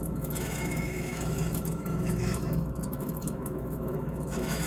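Frozen coconut-oil pucks melting in the heated stainless-steel kettle of a Great Northern GNP-800 popcorn machine, with irregular crackling and spitting. Under it is the steady hum of the kettle's stirrer motor.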